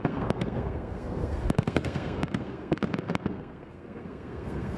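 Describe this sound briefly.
Aerial fireworks bursting.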